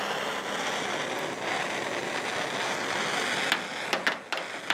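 Handheld gas torch burning with a steady hiss while heating the butyl tape that holds a rear window glass in. A few sharp clicks or knocks come near the end.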